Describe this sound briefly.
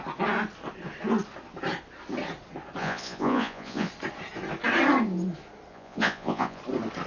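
Two small dogs, a Bichon and a Schnauzer, growling at each other in rough play as they wrestle.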